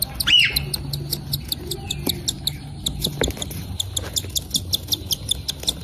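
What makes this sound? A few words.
cockatiel chick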